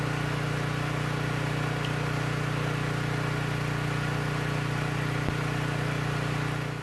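Ridgid portable generator's engine running steadily on gasoline just after a cold start, with a single brief click about five and a half seconds in. The sound fades out near the end.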